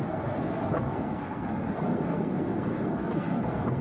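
Wind buffeting the microphone of a phone carried by a moving cyclist: a loud, steady low rumble.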